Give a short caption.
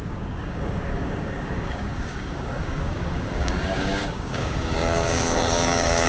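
Road traffic with a steady low rumble.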